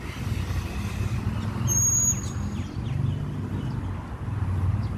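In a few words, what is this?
traffic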